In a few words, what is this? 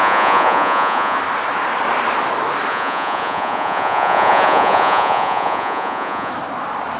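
engine noise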